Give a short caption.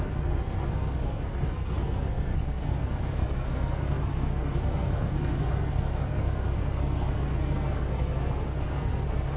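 Semi truck's diesel engine and tyres at steady highway cruising speed: a constant low engine drone under road noise, heard from inside the cab.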